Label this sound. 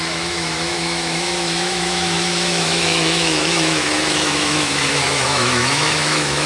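diesel truck engine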